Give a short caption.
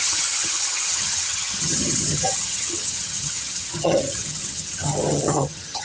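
Hot sauce sizzling in a wok as a stream of water goes in, the hiss slowly dying down, with a few short scrapes and knocks of a spatula stirring the pan.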